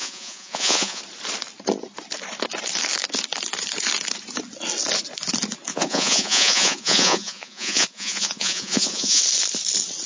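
Handling noise from a phone camera held in the hand: fingers rubbing and scraping over the microphone, giving close, irregular bursts of rustling and crackling.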